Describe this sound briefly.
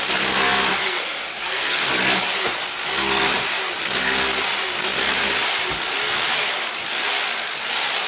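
Corded electric hammer drill in chisel mode, hammering old plaster off a brick wall.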